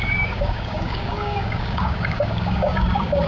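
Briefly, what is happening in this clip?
Shallow river water trickling and babbling over stones, with many small irregular splashes and a steady low rumble underneath.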